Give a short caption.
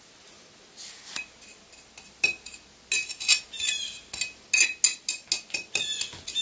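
Metal hand tools scraping and clinking on flagstones and mortar while a cracked stone floor is repaired.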